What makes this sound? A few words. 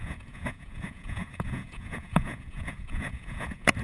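footsteps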